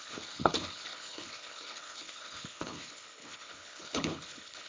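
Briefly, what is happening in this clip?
Green chillies and mint leaves sizzling in hot oil in a metal kadai, stirred with a spatula. The spatula scrapes and knocks against the pan several times.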